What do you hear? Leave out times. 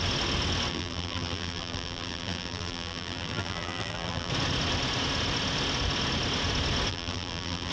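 A vehicle's engine running steadily on the move, with road and wind noise.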